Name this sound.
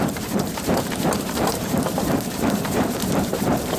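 footsteps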